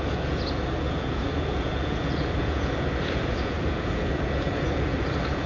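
Steady low rumble and hiss of a large indoor hall's background noise, strongest in the bass, with a faint thin steady whine above it and no distinct events.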